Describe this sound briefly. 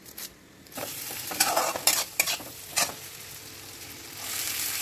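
A metal spatula stirring and scraping through vegetables sizzling in oil in a kadai.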